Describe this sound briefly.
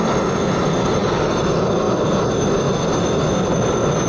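Sandblasting nozzle firing abrasive grit at a narrowboat's steel rudder, stripping paint, weed and rust back to bare metal: a loud, unbroken hiss of compressed air and grit, with a thin high whistle over it.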